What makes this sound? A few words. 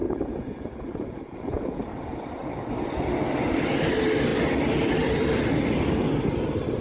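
train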